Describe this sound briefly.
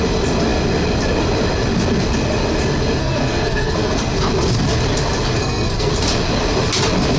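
SWEG NE 81 diesel train pulling away from a halt and accelerating, heard from the driving cab of its control car.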